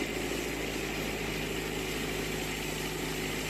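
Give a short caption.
Tractor-powered mobile band sawmill running steadily, the tractor engine driving the band blade as it cuts through a thick log.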